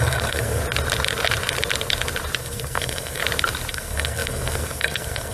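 Rain pattering, with scattered sharp ticks of drops landing close by, over a low steady rumble.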